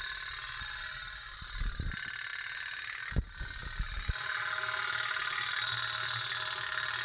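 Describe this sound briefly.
Tin pop-pop steam toy boat running.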